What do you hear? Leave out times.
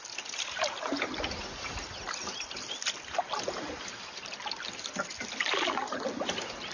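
Canoe paddle strokes in lake water: irregular splashes and trickling drips off the paddle blade.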